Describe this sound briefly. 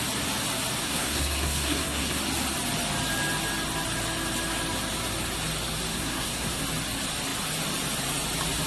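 Heavy artificial rain from an indoor rain-test rig pouring over a Toyota Camry's roof, sunroof and windshield, heard from inside the cabin as a steady hiss with a low rumble underneath, during a water-leak test.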